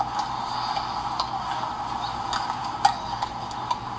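Tennis balls being struck by racquets and bouncing on the court: a scatter of sharp, irregular pops, the loudest about three seconds in, over a steady background hum.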